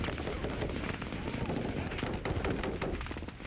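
Small-arms gunfire in a firefight: many shots in quick, irregular succession.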